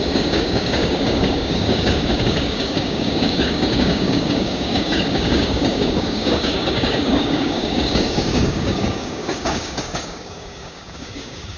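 R211A subway train running on the rails: a loud rumble with clacking wheels and a high steady whine over it. The rumble and whine die down about nine and a half seconds in, leaving a quieter noise with a few clicks.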